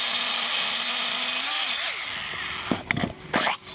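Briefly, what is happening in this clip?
Makita angle grinder with a five-inch cutting disc slicing through square steel tubing: a steady cutting noise with the motor's whine sagging under load.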